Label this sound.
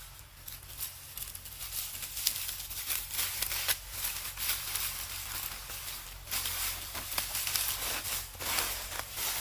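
leaf rustling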